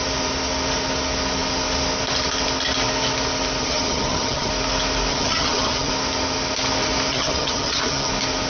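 Computer keyboard keys pressed during boot to call up the Windows 98 startup menu and choose Safe Mode: a quick cluster of clicks a little over one and a half seconds in, then single clicks every second or so, over a steady low hum.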